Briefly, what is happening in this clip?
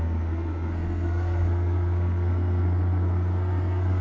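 Mercedes-Benz E-Class Coupe driving at speed: a steady low engine drone with road noise.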